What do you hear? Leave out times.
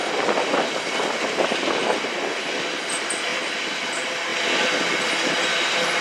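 A GB Railfreight Class 66 diesel locomotive.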